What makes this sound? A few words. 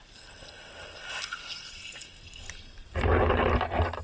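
water splashing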